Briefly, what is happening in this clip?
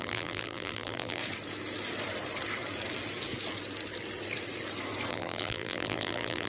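Shark vacuum cleaner running steadily on suction through its crevice tool. Frequent small clicks and rattles come through as bits of debris are sucked off the carpet.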